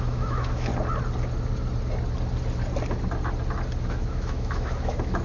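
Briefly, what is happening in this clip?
Birds calling again and again in short, wavering calls, over a steady low hum with scattered clicks.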